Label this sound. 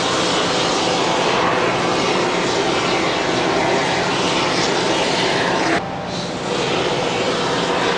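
spray foam can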